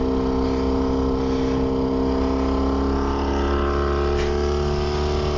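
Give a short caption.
A classic racing sidecar outfit's engine pulling hard on track.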